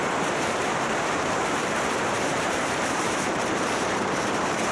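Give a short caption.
Steady rush of wind on the microphone of a camera mounted on a moving motorcycle, with the ride's engine and road noise blended into it.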